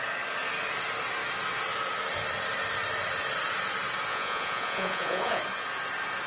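Handheld hair dryer running steadily, blowing on a damp puppy's coat.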